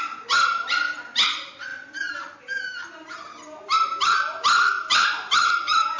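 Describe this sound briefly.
Pinscher puppy crying loudly.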